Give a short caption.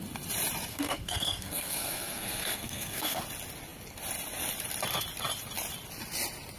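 Metal dishes and utensils clinking and knocking at irregular intervals.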